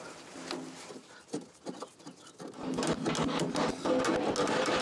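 Fast, light hammer taps on the steel edge of a tractor's rear fender, with the sheet-metal panel ringing under the blows. The tapping starts about three seconds in, after a few quieter tool clicks.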